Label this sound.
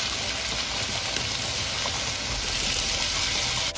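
frying chicken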